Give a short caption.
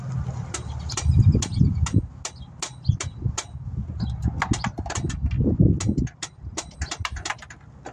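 Metal clinks, clicks and knocks of hand tools, bolt and alternator bracket, irregular and scattered, as the alternator's top bolt is worked into position by hand. A low rumble runs underneath.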